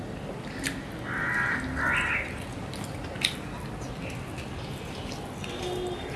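A crow cawing twice in quick succession a second in, with a few sharp mouth clicks from hand-eating rice and curry.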